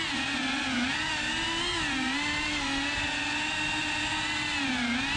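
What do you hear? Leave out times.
FPV racing quadcopter's electric motors and propellers whining, the pitch wavering up and down as the throttle changes.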